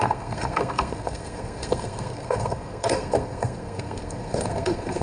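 Small plastic clicks and rattles of an Ethernet cable being handled, fed through a cable gland and plugged into a port on an outdoor PoE switch, with a sharper cluster of clicks about three seconds in.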